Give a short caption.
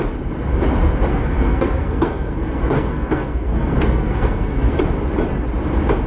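Empty open-top coal wagons of a freight train rolling past, their wheels clacking over the rail joints in a quick, uneven run over a steady low rumble.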